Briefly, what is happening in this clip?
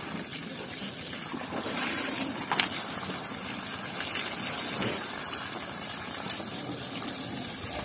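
Water running and splashing steadily while an elephant is washed, with a few short sharp knocks.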